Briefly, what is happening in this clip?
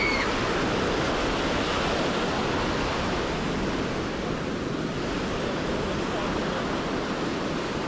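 Ocean surf breaking on a sandy beach: a steady, continuous wash of waves, with wind buffeting the microphone.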